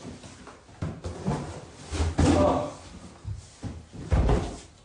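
Cardboard product boxes being handled and set down on a table: three dull thumps and knocks, the loudest about halfway through, with rustling of packaging between them.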